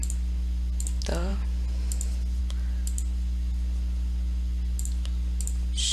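Computer mouse clicks, about six spread unevenly, each entering one letter on an on-screen calculator emulator, over a steady low electrical hum.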